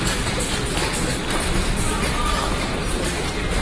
Siaogang Station, Kaohsiung City - Walking in the station
Walking in the station